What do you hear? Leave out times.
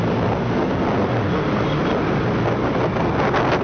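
Sportbike engines running in a group in traffic, loud and steady.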